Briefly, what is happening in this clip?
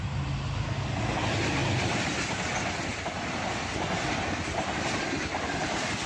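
GE U20 diesel-electric locomotive hauling an express passenger train: a steady low engine drone grows as the train approaches.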